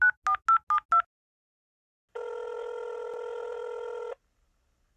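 Touch-tone phone keypad dialing the last six digits of a number, about four tones a second, then after a short pause a single two-second ringback tone as the call rings on the other end.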